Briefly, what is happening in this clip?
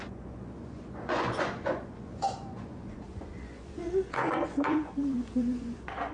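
Kitchen clatter of pots, dishes and utensils knocking and clinking in two bursts, with a woman humming a tune in short low notes between them.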